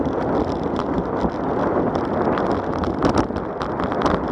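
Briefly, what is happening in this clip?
Wind buffeting the microphone over the rolling hiss of a bicycle on a paved path, with scattered sharp clicks and knocks as it rattles over cracks and joints in the pavement.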